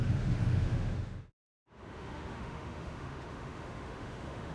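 A steady low rumble, like vehicle noise, cuts off abruptly about one and a half seconds in. After a brief silence, a quieter, even background noise takes over.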